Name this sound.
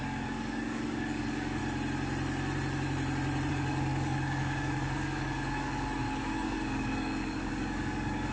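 car engine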